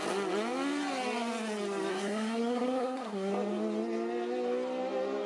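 Open-wheel single-seater race car engine running, its pitch swinging up and down as it pulls away, then dropping about three and a half seconds in and holding steady.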